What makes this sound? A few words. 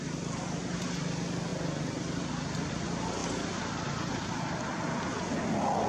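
traffic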